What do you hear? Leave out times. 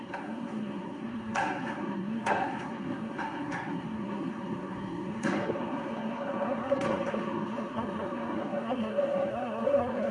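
Bakery dough-handling machinery.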